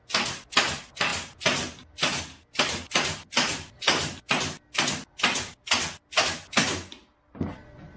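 Pneumatic nail gun firing nails through a plywood top into a wooden frame: a rapid, even run of sharp shots, a little over two a second, stopping about six and a half seconds in. A few light knocks follow near the end.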